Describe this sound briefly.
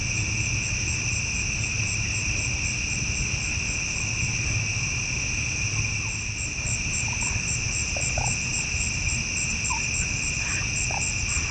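Evening chorus of crickets and other insects: steady, unbroken trills at two pitches.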